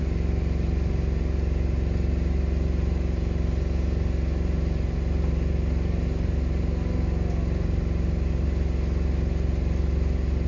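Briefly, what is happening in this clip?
An engine running steadily at a constant speed: a loud, unchanging low hum.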